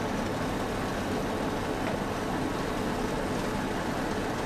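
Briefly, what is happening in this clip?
International 856 tractor engine running steadily as it tows a New Holland 36 pull-behind forage chopper and wagon, with the rattle of the chopper and wagon running gear over the engine.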